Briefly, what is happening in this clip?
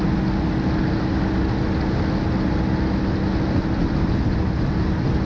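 Steady rushing wind and road noise on a GoPro mounted on the front of a BMW R1250 GS Adventure motorcycle at cruising speed, with the even hum of its boxer-twin engine underneath.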